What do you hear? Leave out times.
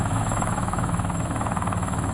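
Bundeswehr CH-53 heavy-lift helicopter hovering low under load, its large twin-turbine rotor making a steady, loud thudding chop, with a sling load of sandbags hanging beneath it.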